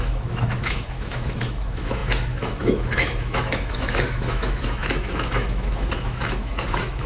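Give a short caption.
Close-up biting and chewing of crisp-crusted pan-fried stuffed flatbread: irregular crunches and wet mouth clicks over a low steady hum.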